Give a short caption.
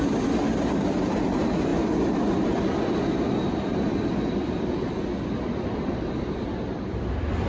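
Subway train pulling out of an underground station: a steady rumble of wheels on rails that eases off as it leaves.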